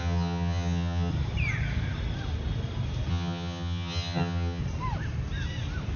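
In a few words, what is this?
monkey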